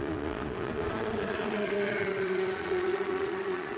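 Sports cars running hard past a grandstand on a race circuit, several engine notes overlapping, one falling in pitch about halfway through as a car goes by.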